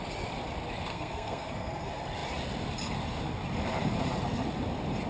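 Steady wind rumble on the microphone, mixed with the distant running of radio-controlled off-road cars racing on a dirt track.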